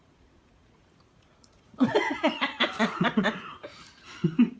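About two seconds of near silence, then two people laughing, with the crinkle of a foil candy wrapper being handled.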